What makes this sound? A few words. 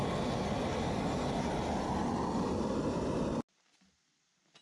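gas torch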